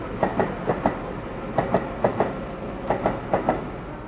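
Berlin S-Bahn electric train moving off through the station, its wheels clicking over rail joints in quick pairs over a steady rumble. The sound cuts off suddenly at the end.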